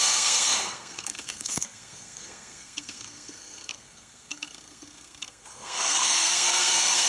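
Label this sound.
computer fan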